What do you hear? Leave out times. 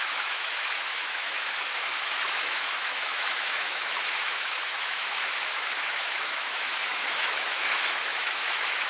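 Steady rushing hiss of water, even and unbroken with no distinct wave crashes.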